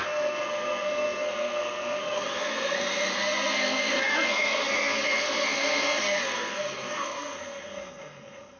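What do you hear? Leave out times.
Electric stand mixer whipping aquafaba on medium speed: a steady motor whine, with a few sharp clicks and a brief rattle from a spoon as powdered sugar is added.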